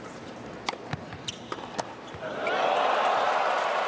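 Tennis ball struck by rackets during a short rally on an indoor hard court: several sharp pops in the first half, the loudest about two seconds in. Crowd cheering and applause then rise from about halfway.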